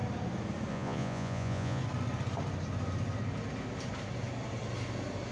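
Steady low mechanical rumble under even background noise, with a few faint short knocks as a large knife cuts king fish steaks on a wooden block.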